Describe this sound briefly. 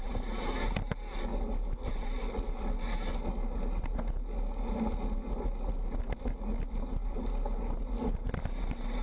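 Mountain bike rolling fast over a dirt singletrack trail, heard through a bike-mounted action camera: a constant rumble of tyre and wind with steady rattling and knocks from the bike and camera mount over roots and bumps.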